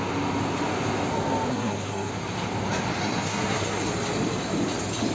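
Heavy fuel tanker truck, a tractor unit pulling a tank semi-trailer, driving past close by: steady engine hum with road and tyre noise.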